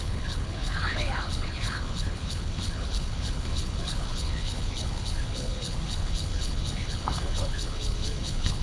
元生公園, Zhongli Dist., Taoyuan City - in the Park
in the Park, Cicada cry, traffic sound
Taoyuan City, Taiwan, 18 August 2017, ~18:00